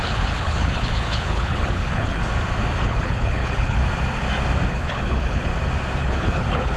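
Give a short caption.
Heavy diesel dump truck engine running steadily with a deep, even rumble.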